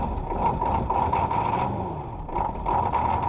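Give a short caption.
Cold start of a bullnose Ford pickup's 6.9 L IDI V8 diesel.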